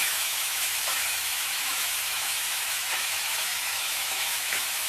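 Chopped tomatoes frying in a nonstick pan with a steady sizzle while a wooden spatula stirs them, giving a few light scrapes and taps against the pan.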